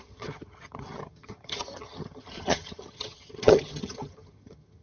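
Footsteps crunching in snow: a run of irregular crunches, the loudest about three and a half seconds in, dying away a little after four seconds.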